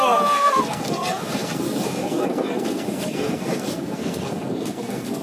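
Wind buffeting the microphone in a steady rough rumble, with a person's voice calling out in the first second.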